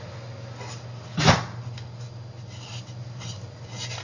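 Hands handling a small wooden box, with faint rubbing and rustling and one sharp knock about a second in, over a steady low hum.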